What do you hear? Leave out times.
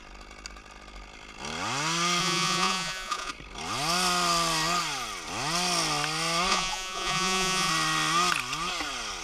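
Stihl top-handle chainsaw idling steadily.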